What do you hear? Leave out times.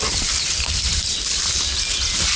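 Several forest birds calling and singing.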